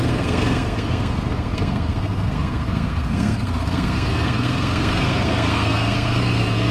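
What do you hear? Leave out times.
Yamaha Raptor 700 quad's single-cylinder four-stroke engine running under way, its revs rising and falling again and again as the throttle is worked.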